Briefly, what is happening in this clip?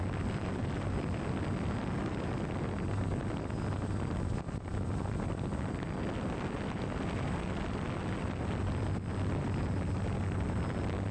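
DJI Phantom quadcopter's motors and propellers running steadily in flight: a constant hum with rushing rotor wash, heard loud and close from the camera mounted on the drone itself.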